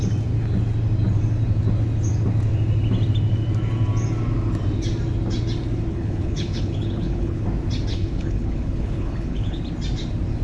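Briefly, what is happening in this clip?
Small birds chirping on and off, short high chirps.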